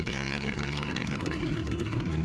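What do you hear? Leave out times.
Briggs & Stratton LO206 kart engine, a single-cylinder four-stroke, running steadily at low revs with its pitch unchanging.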